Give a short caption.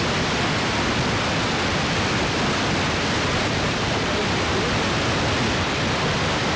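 Loud, steady static hiss with no change throughout, the noise of the recording itself with no speech on it.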